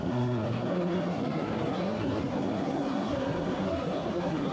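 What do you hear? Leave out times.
Nankai Electric Railway commuter train running past close alongside the platform: a steady rumble of wheels on rail with the hum of its electric motors.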